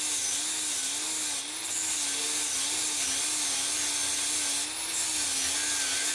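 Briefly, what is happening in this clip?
Electric angle grinder with a grinding disc grinding down stainless-steel solder filling holes in a Supertrap motorcycle muffler, its motor pitch dipping again and again as the disc bites.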